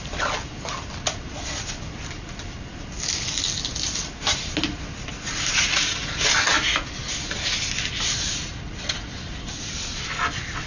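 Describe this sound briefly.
A new hardbound sketchbook being unwrapped and handled: plastic shrink-wrap crinkling and tearing in several bursts, with sharp taps and knocks of the book and tools on the tabletop, and pages being opened.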